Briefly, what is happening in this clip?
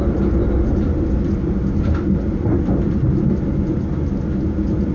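Sprinter electric train running along the line, heard from the driver's cab: a steady low rumble of wheels on rails, with a few short knocks and clicks.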